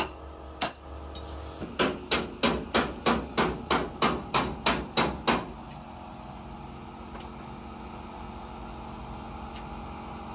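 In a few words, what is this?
hammer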